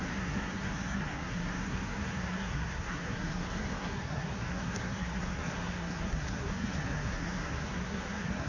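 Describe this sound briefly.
Steady low rumble and hiss of cabin noise inside a Boeing 787-9 during pushback from the gate, with a faint steady hum underneath.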